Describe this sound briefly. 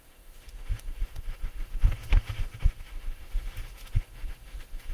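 Handling noise from a dog-mounted GoPro: a dense, irregular rumble of low thumps as the walking dog jolts the camera housing, with occasional sharper knocks.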